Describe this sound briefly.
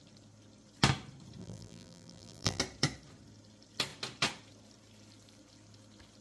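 Metal tongs clinking against a stainless-steel skillet as cooked cabbage is tossed: a few single sharp clicks.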